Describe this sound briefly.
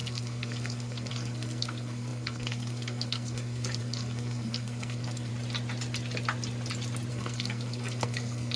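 Boiled pork hock deep-frying in hot oil: steady sizzling with many scattered pops and crackles. A steady low hum runs underneath.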